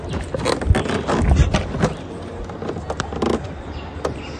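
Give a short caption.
Irregular hollow knocks and clacks from a bamboo raft being poled through shallow water over stones, with some low thumps among them.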